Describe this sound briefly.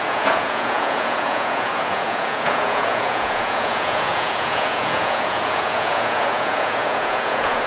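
Vacuum cleaner running steadily: a constant rush of air with a faint steady hum, broken a few times by brief light clicks.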